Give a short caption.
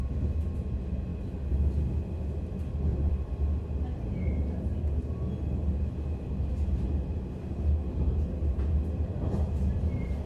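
Cabin ride noise of a 485 series electric express train running at speed: a steady low rumble with occasional rail clicks.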